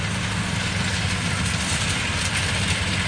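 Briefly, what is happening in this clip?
Kubota rice combine harvester's diesel engine running steadily under load while the machine cuts and threshes rice, with a constant rushing of the cutting and threshing gear over the engine note.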